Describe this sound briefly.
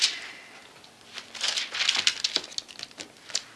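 A photo album being handled: set down on a table and opened, with scattered rustles and light knocks.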